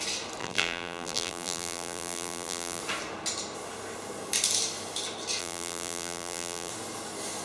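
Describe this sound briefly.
A steady, spray-like hiss, broken now and then by short soft knocks and clicks.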